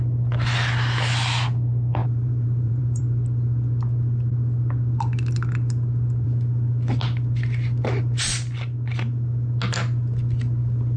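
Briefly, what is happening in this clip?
Small handling sounds at a table.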